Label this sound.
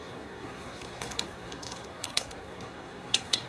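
electric fan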